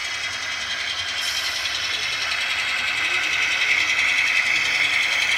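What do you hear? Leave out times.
HO-scale model freight train rolling on layout track, its wheels clicking regularly over the rail joints.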